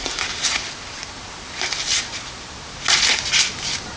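Playing cards being sorted and flipped through by hand: faint rustling and a few light snaps of card against card, the clearest cluster about three seconds in.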